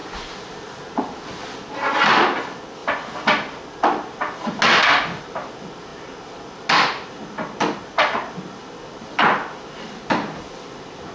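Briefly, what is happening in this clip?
Hockey stick striking and slapping on a hardwood floor during indoor stickhandling and shooting.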